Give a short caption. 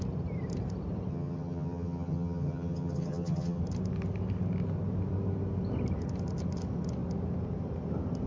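Steady low hum of distant engines.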